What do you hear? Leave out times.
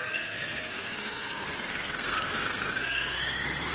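Electric Align T-Rex 800E RC helicopter spooling up: its motor and rotor whine rises steadily in pitch as the rotors gather speed, over a steady high whine.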